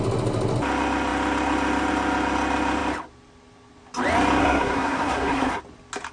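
Electric domestic sewing machine stitching a seam through layered fabric, running steadily, stopping about two and a half seconds in, then starting again with a rising whine and running for another second and a half. A few sharp clicks near the end.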